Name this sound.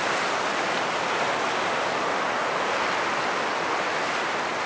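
river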